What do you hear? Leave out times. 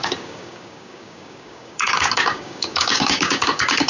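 Typing on a computer keyboard in bursts of rapid keystrokes.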